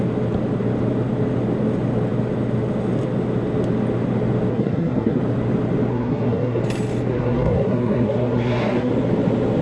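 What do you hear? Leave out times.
TIG welding.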